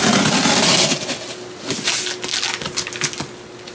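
Knife slitting the packing tape along the top seam of a cardboard box: a scratchy tearing stretch for about the first second, then a run of short crackles and ticks.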